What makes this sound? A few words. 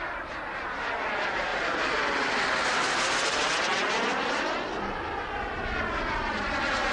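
model jet turbine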